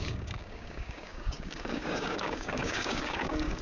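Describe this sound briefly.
Mondraker Crafty electric mountain bike being ridden over rough, rocky trail: tyres crunching over stone and the bike rattling, over a steady low rumble of wind on the microphone.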